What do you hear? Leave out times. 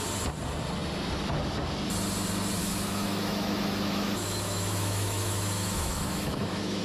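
Wood-Mizer band sawmill running, its band blade cutting through a cherry log over the steady drone of the mill's motor.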